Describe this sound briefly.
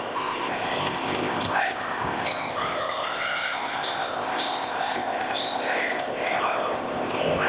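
Fencers' footwork on the piste: repeated short thuds and knocks of feet landing and stamping, over indistinct voices echoing in a large hall.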